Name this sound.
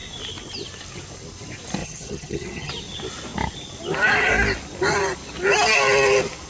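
pig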